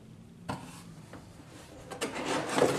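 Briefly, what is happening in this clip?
Cardboard and plastic blister packaging rustling and scraping as toy packages are handled and lifted out of a cardboard box.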